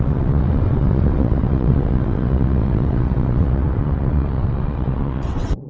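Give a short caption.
Wind buffeting an action camera's microphone high on an open iron tower.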